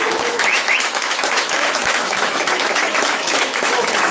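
A small audience applauding, a dense patter of hand claps at a steady level.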